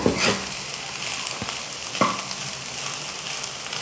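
A steel spoon stirring cooked rice and ghee in a non-stick kadai, knocking and scraping against the pan a few times, loudest right at the start, over a faint steady sizzle.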